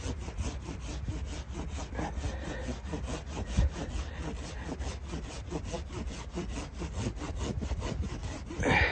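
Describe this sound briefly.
Hand saw cutting through wood in a steady run of rapid strokes, with a few louder knocks.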